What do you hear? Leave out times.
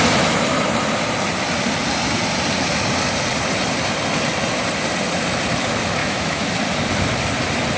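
Small mountain waterfall cascading over rocks.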